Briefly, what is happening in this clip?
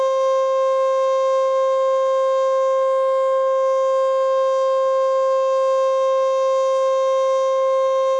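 E.D. Bullard 3H27 outdoor warning siren sounding the steady Alert signal: one unbroken tone held at a level pitch, loud and rich in overtones.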